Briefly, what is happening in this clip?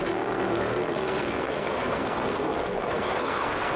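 Drag-racing motorcycles accelerating hard down the strip, their engines revving up in rising steps through each gear change.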